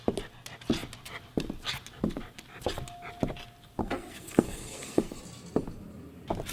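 Steady footsteps on a hard floor, with a dog walking alongside and panting.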